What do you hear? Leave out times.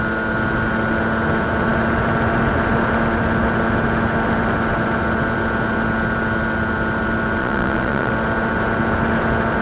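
Motor and propeller of an FPV model plane running at steady cruise, heard through the onboard camera as a constant drone with a whine over rushing air.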